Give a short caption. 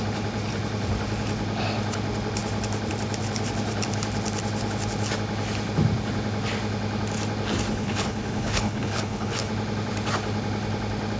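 Tightly coiled hair crackling and scratching as a comb's teeth and fingers pick apart cornrow braids: scattered crisp clicks, in dense clusters at times, over a faint steady hum.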